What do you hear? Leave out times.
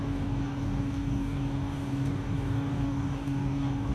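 Steady machine hum: one constant low tone held over a low rumble and a faint hiss, with a few faint ticks.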